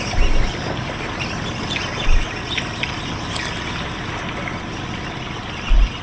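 Wind buffeting the microphone in three short low thumps, over a steady wash of lake water around a small boat.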